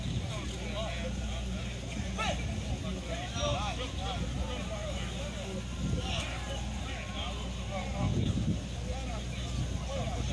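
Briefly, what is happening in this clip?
Indistinct voices of coaches, players and onlookers calling and talking at a distance, over a steady low rumble.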